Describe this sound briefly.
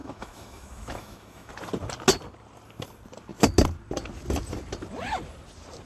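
A series of sharp clicks and knocks, as of objects being handled and set down.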